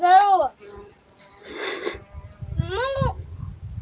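A child's voice making two short drawn-out calls, each rising and then falling in pitch, with a breathy rush between them and a low wind rumble on the microphone.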